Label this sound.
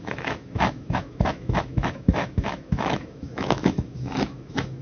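handling noise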